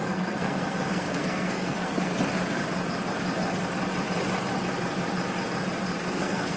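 A jeep's engine running steadily at low speed, heard from inside the cabin: a constant low hum over an even wash of driving noise.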